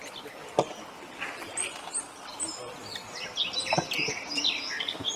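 Small birds chirping and singing, short high calls scattered throughout and busiest in the second half. Two sharp knocks or clicks cut through, about half a second in and about three and a half seconds in.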